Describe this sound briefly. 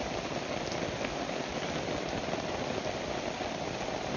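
Steady rain falling on grass, puddles and the tree leaves overhead: an even, unbroken hiss.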